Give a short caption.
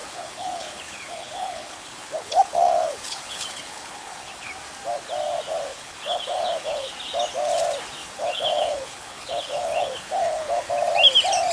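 Spotted doves cooing.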